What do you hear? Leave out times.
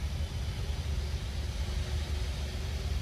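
Steady outdoor background noise.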